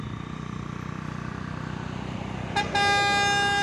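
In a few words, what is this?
vehicle horn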